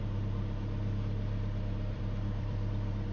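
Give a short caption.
Toyota car engine idling steadily as a low hum from inside the cabin.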